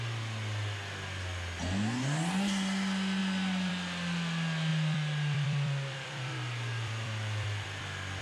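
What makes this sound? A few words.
car engine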